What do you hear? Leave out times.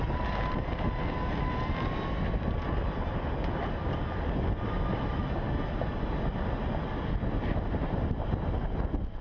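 Golf cart driving along a paved path: a steady rushing noise of the ride and wind on the microphone.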